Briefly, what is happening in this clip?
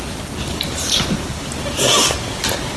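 Close-up chewing and small mouth clicks from people eating hot wings with their hands.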